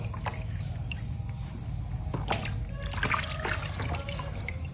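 Hands splashing and scooping water in a plastic tub while bathing two baby monkeys, with trickling water throughout. A single sharp splash about halfway through, then a quick cluster of splashes.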